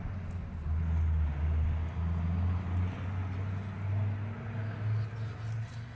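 Steady low hum of a 1/18-scale RC rock crawler's electric motor and geartrain at low throttle, its pitch shifting slightly as the throttle changes. A few faint ticks come near the end.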